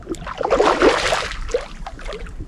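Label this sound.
fly reel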